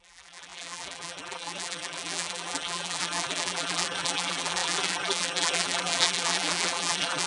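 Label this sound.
rain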